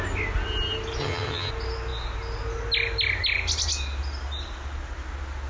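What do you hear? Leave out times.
Songbirds chirping and calling.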